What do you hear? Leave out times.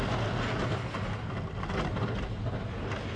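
Steel roller coaster train running along its track: a loud, deep, continuous rumble of the wheels on the steel rails, with rattle and noise rising and falling over it as the train runs through the course.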